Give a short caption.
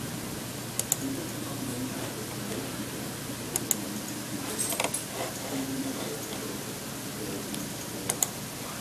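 Sparse clicks from computer controls.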